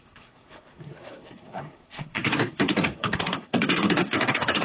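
Rapid rasping scrape on the rough wet cement slab, a dense rattle of fine clicks. It starts about two seconds in, breaks off briefly, then comes back.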